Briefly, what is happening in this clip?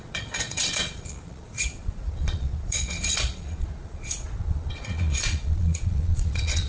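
Steel cylinder head bolts being dropped and set by hand into the bolt holes of an aluminium cylinder head: irregular metallic clinks and taps, many of them, with a short ring after each.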